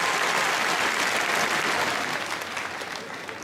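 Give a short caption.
Audience applauding.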